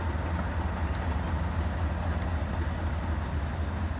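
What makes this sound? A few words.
diesel locomotive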